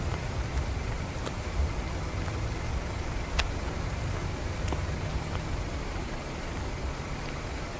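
Steady outdoor noise: an even hiss over a low rumble, with a few sharp clicks, about three and four seconds in and again near the end.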